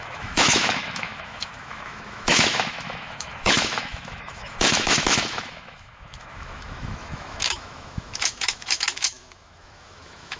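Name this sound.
shotgun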